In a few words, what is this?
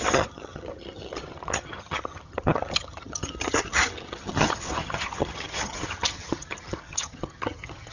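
eating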